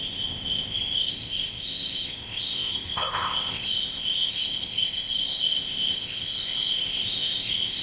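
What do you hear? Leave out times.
Chorus of night-singing insects.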